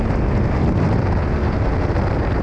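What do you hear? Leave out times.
KTM Super Adventure V-twin motorcycle engine accelerating.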